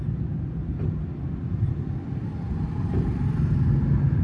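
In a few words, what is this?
machine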